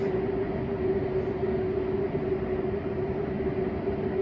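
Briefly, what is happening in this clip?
A steady machine hum, one constant tone over an even rushing noise, that does not change in pitch or level.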